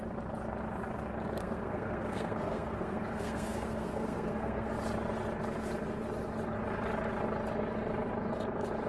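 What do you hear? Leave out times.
Rescue helicopter flying overhead, its rotor and engine running steadily and growing gradually louder.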